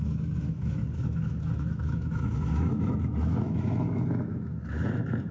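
Three-valve 4.6 L V8 engine swapped into a car, running loud and steady.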